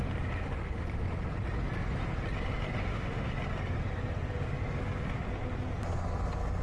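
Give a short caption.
Steady drone of heavy construction machinery: diesel engines of bored-pile drilling rigs and a concrete pump running continuously, with a low rumble underneath.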